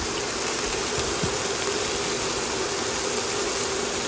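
Pork chops sizzling steadily in a hot cast iron skillet, with the induction cooktop's cooling fan humming underneath.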